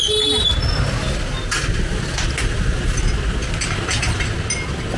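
Steady low rumble of street traffic, with a few sharp clinks of dishes about two seconds in.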